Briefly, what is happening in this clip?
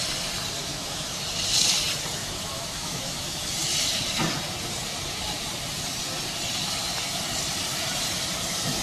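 Steam locomotive moving slowly tender-first, with a steady hiss of steam and a low rumble.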